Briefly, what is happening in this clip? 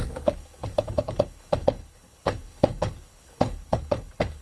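Irregular knocks and clicks as a machined aluminium adapter boss is pushed and worked down onto a turbine shaft, with metal parts clinking against each other and the plastic turbine housing. Some knocks come singly, others in quick clusters.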